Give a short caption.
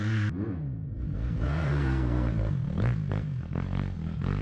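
Enduro dirt bike engines revving hard, rising and falling in pitch as the riders work the throttle through tight trail.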